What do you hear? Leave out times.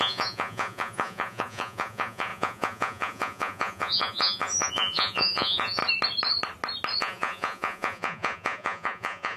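Small hammer tapping the tops of miniature wooden posts to drive them into sand.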